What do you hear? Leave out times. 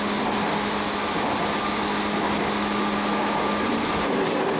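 Tobu 1800 series electric motor car running at speed, heard from its vestibule deck: steady rolling noise with constant humming tones and a few light knocks.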